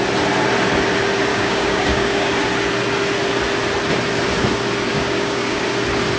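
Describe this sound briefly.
Canister vacuum cleaner running steadily, a constant whirring noise with a steady hum through it.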